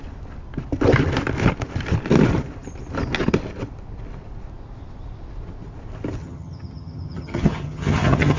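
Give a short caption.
Arctic fox rummaging in a hay-filled cardboard box: rustling straw and crackling cardboard come in three spells, with quieter pauses between.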